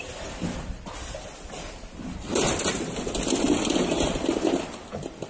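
Rocks and earth falling down a steep quarry wall: a sudden crash about two seconds in, then a couple of seconds of tumbling and rattling knocks, and another sharp knock near the end.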